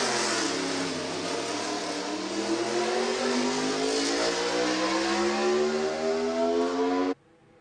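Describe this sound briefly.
Suzuki MotoGP prototype's inline-four racing engine running at a steady fast idle.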